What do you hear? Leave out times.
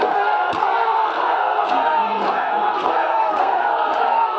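A large crowd of Shia mourners chanting together.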